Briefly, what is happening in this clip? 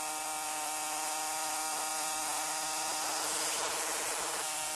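Old tiller's small gasoline engine, converted to run on propane, running steadily under load as its tines dig through turf.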